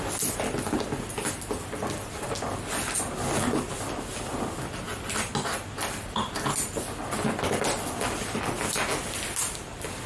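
Scissors cutting and prying at a cardboard parcel box: irregular snips, scrapes and clicks of the blades against the cardboard.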